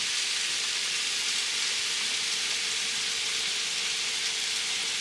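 Bacon lardons and mushrooms sizzling steadily in a hot frying pan.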